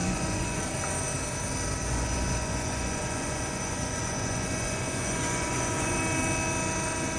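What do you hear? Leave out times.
MC2036B automatic wood lathe running steadily while turning a wooden handle. Its motors and spindle give several steady whining tones over an even hiss.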